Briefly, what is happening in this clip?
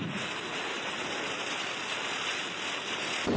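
A small ground firework hissing steadily as it sprays sparks.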